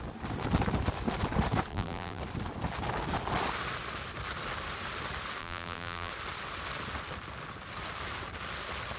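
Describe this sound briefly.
Steady rush of Niagara Falls' falling water and spray, with wind buffeting the microphone.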